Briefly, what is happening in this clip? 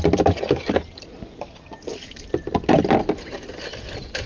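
A brush, its handle lengthened with a piece of hose, scrubbing and scraping caked dirt off a metal end plate inside an Allison transmission housing.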